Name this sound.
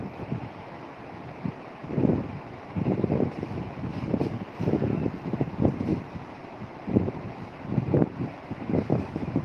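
wind noise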